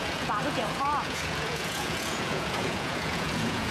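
Steady background rumble and hiss, engine-like, with a few brief voices in the first second.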